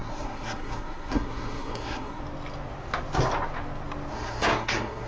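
A few short knocks and rustles as a large paper flip chart is handled and taken down off a whiteboard ledge, over a faint steady hum.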